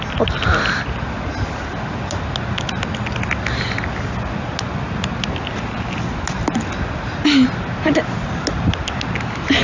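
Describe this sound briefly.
Geese on a partly frozen pond honking now and then.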